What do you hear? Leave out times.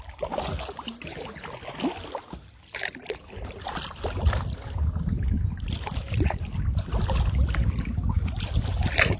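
Kayak paddling on calm water: the paddle blades dip and drip, with many small splashes and clicks.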